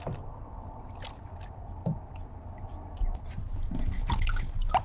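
Paddling a plastic sit-on-top kayak: paddle strokes in the water, small splashes and knocks against the hull over a steady low rumble. The knocks are busiest and loudest about four seconds in.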